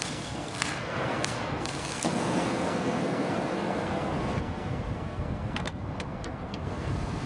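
Arc welding crackling and hissing with scattered sharp pops. About two seconds in, this gives way to a steady low rumble with a few sharp metallic clicks.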